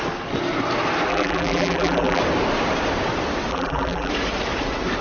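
Rushing water: a steady, even noise with no distinct beats or tones.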